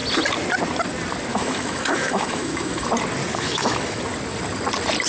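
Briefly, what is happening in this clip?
Several puppies lapping and slurping milk from shallow pans: a run of small wet clicks.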